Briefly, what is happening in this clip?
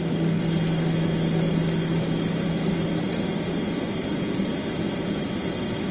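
Cabin noise of a Boeing 737-900ER taxiing, its CFM56-7B jet engines at idle under a steady air-conditioning hiss.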